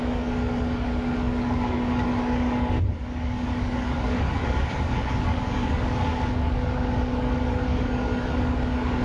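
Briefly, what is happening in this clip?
Seibu 2000 series electric train set 2057F running at speed.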